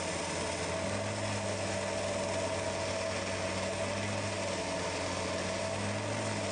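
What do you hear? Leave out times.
Parkside bench grinder with a belt-sanding arm running, a wooden knife-handle block held against the moving sanding belt with a steady grinding hiss over the motor's hum.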